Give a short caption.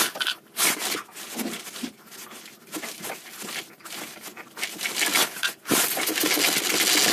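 A brush dabbing lubricant onto a pit bike's O-ring drive chain, with soft scratchy strokes and small clicks.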